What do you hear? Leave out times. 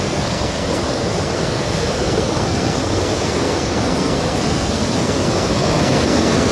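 River rapids.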